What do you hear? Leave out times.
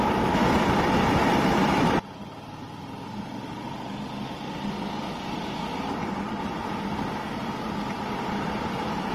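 Suzuki SV650 motorcycle on the move: its 645 cc V-twin engine running under a loud rush of wind noise.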